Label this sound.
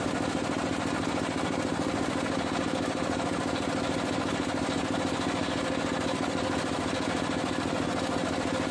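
sawmill engine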